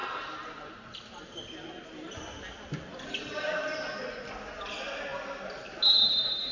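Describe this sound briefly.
Handball game sounds echoing in a large sports hall: players calling out to each other, the ball bouncing on the wooden floor, and a few brief high squeaks of sneakers on the parquet.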